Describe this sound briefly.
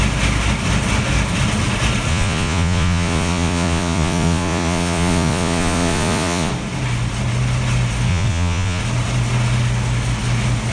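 Small-block Chevy V8 running on an engine dyno, loud and steady at a held speed.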